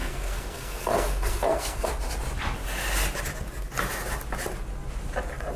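Fabric cover being pulled and stretched over a child car seat's polystyrene-foam headrest: irregular rustling and rubbing with a few soft knocks.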